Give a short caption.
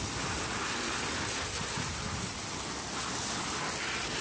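Garden hose spray nozzle jetting water onto a car's wheel and bodywork, a steady spraying and splashing noise.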